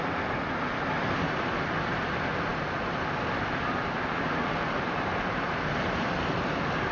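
Steady road noise inside a moving vehicle's cabin: tyres and engine running at highway speed.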